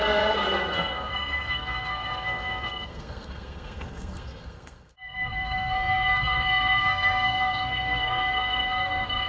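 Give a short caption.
Dutch level-crossing bells ringing steadily over the fading rumble of a passing train.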